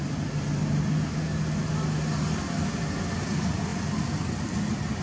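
Steady background noise with a low, even hum that fades out about halfway through.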